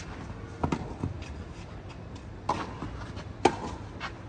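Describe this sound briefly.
Tennis ball being struck and bouncing during a rally.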